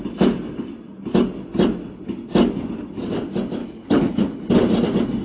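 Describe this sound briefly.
Fireworks launched from the ground going off.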